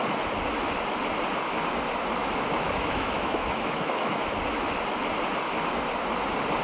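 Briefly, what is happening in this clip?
A river in flood, its water rushing with a steady, even noise.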